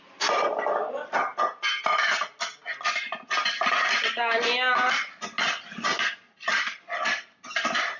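Table knife sawing through soft pav burgers and clicking and scraping against the plate beneath, in short repeated strokes. A voice calls out in the middle.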